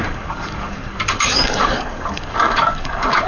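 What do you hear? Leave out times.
Motorcycle lift jack being shifted into position on a concrete floor.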